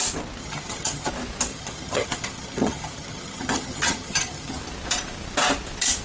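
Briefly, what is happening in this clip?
Irregular light clicks and taps from a small white shade box being handled and fitted together by hand.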